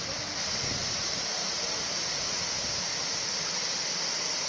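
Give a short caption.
Waterfall cascading over rock ledges into a pool: a loud, steady rush of falling water.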